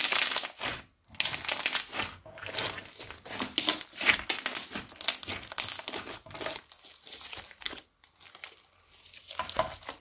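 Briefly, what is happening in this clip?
Blue glossy slime with mixed-in beads being stretched and pressed by hand, giving dense, sticky crackling in bursts.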